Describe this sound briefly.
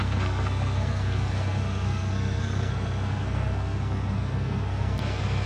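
Diesel engine of heavy earth-moving equipment, a bulldozer or excavator, running steadily at work.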